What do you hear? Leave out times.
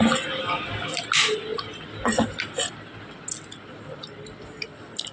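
A person biting and chewing slate pencils soaked in water.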